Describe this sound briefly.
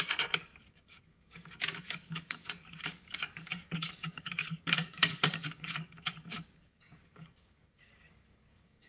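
Handling noises from small parts being worked by hand.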